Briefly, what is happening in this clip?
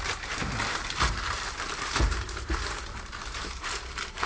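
A plastic poly mailer bag being torn open and crumpled by hand, a continuous crinkling and crackling of thin plastic, with a few dull thumps as the package is handled.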